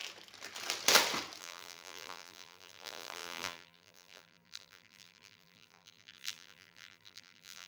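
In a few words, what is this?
plastic bag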